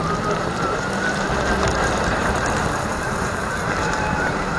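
Solowheel electric unicycle riding along wet pavement: steady tyre and wind noise on a low-mounted microphone, with a faint high whine held over it.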